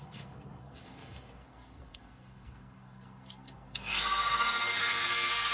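A small router is switched on about four seconds in and runs at speed with a loud, steady, high-pitched whine, ready to rout inlay pockets in an ebony fingerboard. Before it starts there are only a few faint handling clicks.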